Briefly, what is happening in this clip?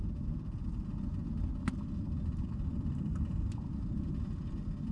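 Distant highway traffic as a steady low rumble, with a few faint clicks scattered through it.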